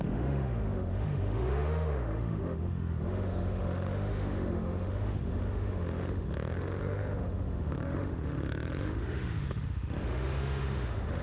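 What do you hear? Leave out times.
Dirt bike engine running under the rider, its pitch rising and falling repeatedly as the throttle is worked over rough trail.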